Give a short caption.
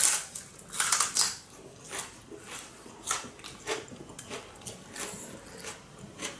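Eating sounds from a fried minced-pork spring roll: many small crisp clicks and crackles of chewing and handling.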